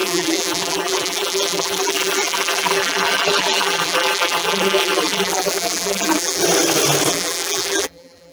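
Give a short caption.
Batter-coated banana slices (pazham pori) deep-frying in hot oil in a kadai: a dense, steady sizzle that swells and eases, with a faint steady hum underneath.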